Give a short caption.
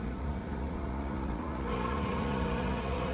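Shelby GT350's 5.2-litre flat-plane-crank V8 pulling hard at highway speed, heard from inside the cabin.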